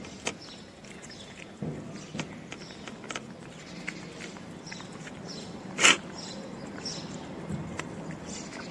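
A calico cat and a kitten eating wet cat food from a ceramic plate: faint, scattered chewing and lapping clicks, with one louder short noisy sound about five and a half seconds in.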